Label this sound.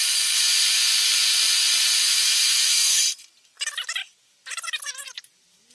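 milling machine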